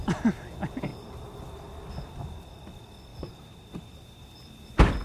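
Night insects chirping steadily, a thin high tone with a repeating chirp above it. About five seconds in there is one loud, sudden thump.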